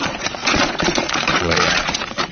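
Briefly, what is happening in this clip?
A cardboard parts box being opened by hand.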